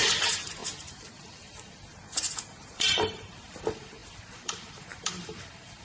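Handling noise from an aluminium LED street-light housing and its power cable: a bump at the start, then a few scattered light clicks and knocks, the sharpest about three seconds in.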